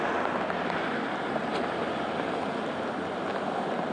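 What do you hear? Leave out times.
Steady rain falling on the open freeway, with scattered drops ticking near the microphone and the hiss of vehicles on the wet pavement.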